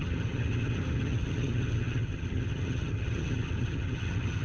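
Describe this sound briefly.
Car cruising at a steady speed: a constant low rumble of wind and road noise from a camera mounted on the bonnet, with no change in pace.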